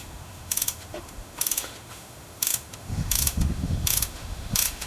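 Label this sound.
ratchet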